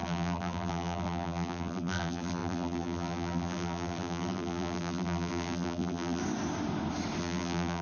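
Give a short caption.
Tyne and Wear Metro train running at speed, heard from inside the carriage: a steady rumble of wheels on rail.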